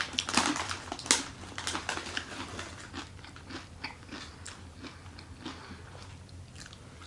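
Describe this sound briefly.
Dorito tortilla chips being bitten and chewed: clusters of crisp crunches with quieter stretches of chewing between.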